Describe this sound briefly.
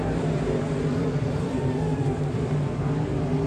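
Race car engines running laps on a dirt oval.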